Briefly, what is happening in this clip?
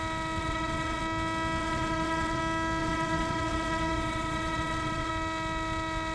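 Spyhawk RC model plane's motor and propeller heard through the onboard keychain camera, a steady pitched whine at cruising throttle.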